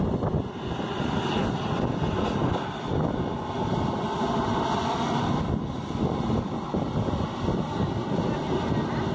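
Jet engines of a taxiing Airbus A320 airliner running at low thrust, a steady rushing whine.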